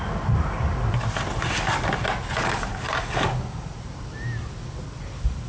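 Crisp crackling and clicking from a roll of washi tape and its paper packaging being handled: a close-up cluster of crackles lasting about two seconds, starting about a second in, then fading to a few soft handling sounds.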